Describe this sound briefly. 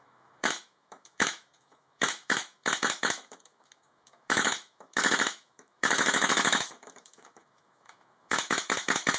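KWA Magpul PTS LM4 gas-blowback airsoft rifle being test-fired.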